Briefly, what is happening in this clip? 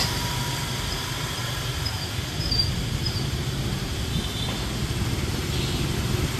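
Motor scooter engine running steadily during a city ride, a low even hum, mixed with the noise of surrounding street traffic.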